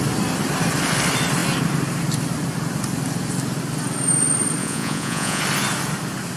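Steady low rumbling outdoor background noise, like distant road traffic, with one brief high thin whistle about four seconds in.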